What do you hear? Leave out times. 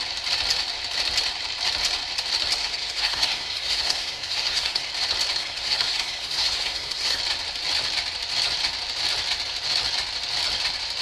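A Brother garter carriage running along a Brother 930 knitting machine's needle bed, working needle by needle to cast on: a steady mechanical run with rapid, even clicking.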